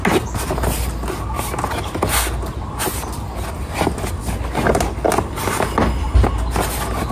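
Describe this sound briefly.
Plastic body panels of a Genuine Hooligan 170cc scooter being fitted by hand: scattered clicks, taps and knocks of hard plastic pressed and snapped against the frame and against each other.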